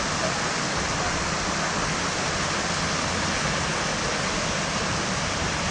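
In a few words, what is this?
flowing water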